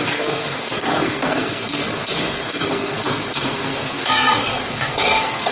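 Steel spatula stirring and scraping thick, oily tomato masala in a black kadhai, in quick repeated strokes over a light sizzle of frying. About four and five seconds in come two ringing metallic clanks of the spatula against the pan.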